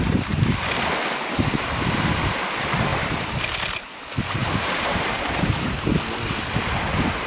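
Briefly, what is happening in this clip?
Small lake waves washing onto a pebble shore, with wind buffeting the microphone in irregular low gusts.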